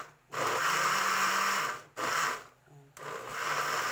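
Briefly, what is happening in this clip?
Countertop blender switched on and off in a few short bursts.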